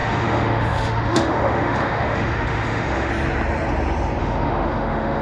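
Steady outdoor background noise with a low hum, and a faint sharp tick about one and a half seconds in.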